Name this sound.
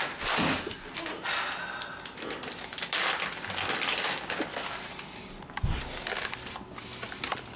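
plastic bag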